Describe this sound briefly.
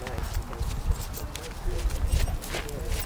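A horse's hooves thudding on the dirt footing of an arena as it walks past, with people talking in the background.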